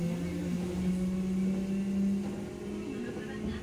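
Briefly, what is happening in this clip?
A Randen electric tram running on street track, its motor whine climbing steadily in pitch as it picks up speed.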